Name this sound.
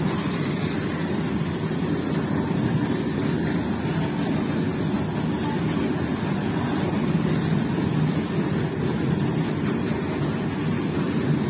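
freight train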